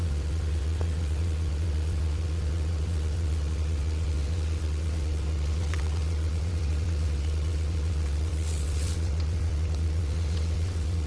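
Hyundai Creta's 1.6-litre petrol engine idling steadily with a constant low hum, during calibration of its newly fitted sequential CNG kit.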